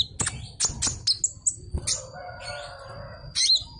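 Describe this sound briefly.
Male kolibri ninja (Van Hasselt's sunbird) singing vigorously: a stream of sharp chips and high whistled notes.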